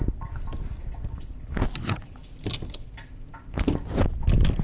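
Lid being screwed onto a stainless-steel Stanley food jar: scattered small clicks and scrapes, then a run of louder knocks and thumps near the end as the jar is handled.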